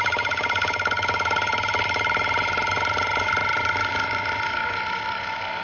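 Snare drum played with sticks in a very fast double-stroke roll, the drum head ringing steadily under the strokes. The roll speeds up until the strokes run together into a continuous buzz, then eases slightly in level near the end.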